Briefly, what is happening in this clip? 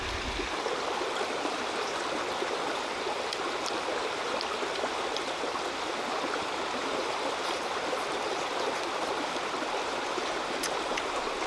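Steady rushing of a shallow stream flowing over rocks, with occasional short clicks and smacks of close-up chewing.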